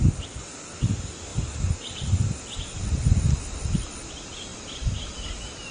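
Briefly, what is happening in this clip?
Outdoor ambience of scattered short bird chirps over a steady high-pitched insect drone, with low rumbles coming and going.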